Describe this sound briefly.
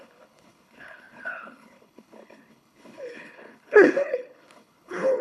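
A man laughing helplessly in short, broken bursts, so hard that it is hard to tell laughing from crying.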